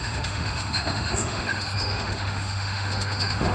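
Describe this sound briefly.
Komatsu crawler bulldozer's diesel engine running steadily as it pushes soil.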